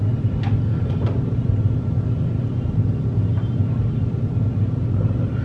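A steady low background hum, with a few faint clicks and rustles as cooked crab and lobster shell pieces are handled on a plate.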